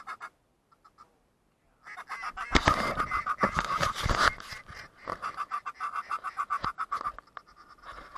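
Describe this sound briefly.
Waterfowl calling in rapid runs of quacks and honks.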